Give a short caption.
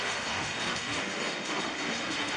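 Freight train cars rolling past at close range: a steady rattle and clatter of steel wheels and trucks on the rails, with thin high-pitched ringing tones in it.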